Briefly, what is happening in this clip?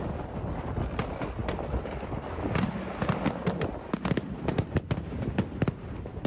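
Daytime Kerala fireworks (vedikettu).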